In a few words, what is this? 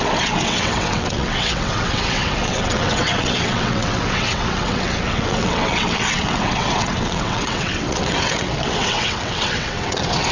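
freeline skates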